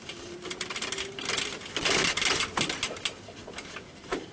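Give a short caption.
Someone moving about and handling things in a workshop: footsteps, shuffles and scattered light knocks and clicks.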